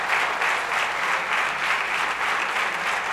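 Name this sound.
applause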